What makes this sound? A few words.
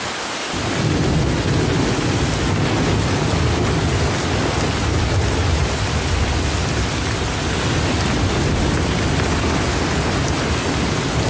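thunderstorm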